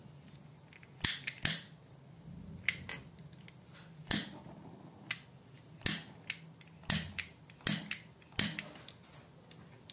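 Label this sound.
plastic parts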